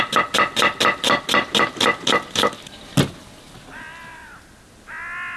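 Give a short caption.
A kitchen knife chopping an onion on a wooden cutting board.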